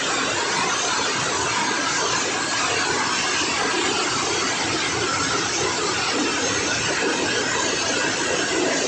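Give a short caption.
Steady rushing of a waterfall and of water cascading over boulders in the stream below it.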